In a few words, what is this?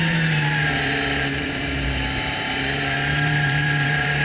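race car engine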